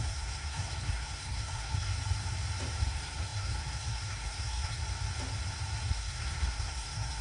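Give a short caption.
Gas furnace burners running with a steady hiss and low rumble, with no circulation blower heard: the owner believes the blower has quit while the burners fire.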